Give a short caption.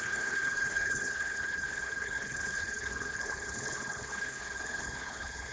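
Hirobo CH-47 Chinook electric RC helicopter's motor and twin rotors spooling up.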